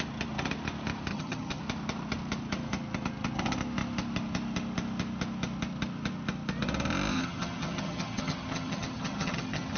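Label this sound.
scooter engine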